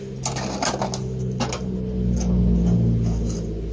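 A few light clicks and taps from handling a cardboard box while measuring it, over a low steady hum that grows louder in the middle.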